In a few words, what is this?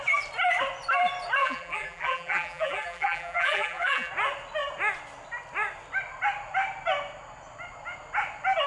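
dog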